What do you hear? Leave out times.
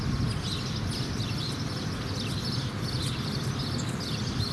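Outdoor ambience: a steady low background rumble with small birds chirping throughout, and a few faint knocks.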